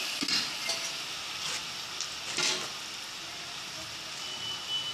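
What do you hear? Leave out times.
Eggplant slices sizzling as they fry in a steel kadai, with a metal ladle scraping and knocking against the pan as they are stirred.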